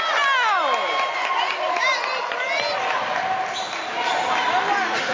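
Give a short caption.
Live sound of a basketball game in a gymnasium: a basketball bouncing on the hardwood court, with players' and spectators' voices running throughout.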